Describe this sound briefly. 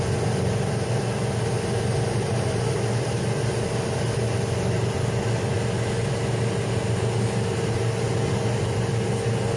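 Light airplane's engine and propeller heard from inside the cabin in cruise: a steady, even drone that does not change.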